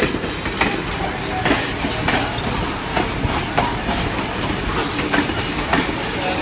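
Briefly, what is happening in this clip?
Train carriages rolling slowly past close by, steel wheels clicking irregularly over rail joints over a steady low rumble, with a brief wheel squeal now and then.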